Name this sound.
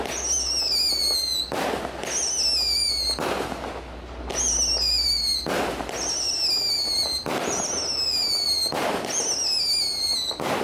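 fireworks cake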